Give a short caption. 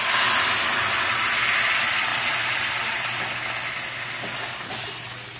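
Chopped celery and onions poured into a hot pan of browned flour roux, sizzling loudly in a burst of steam.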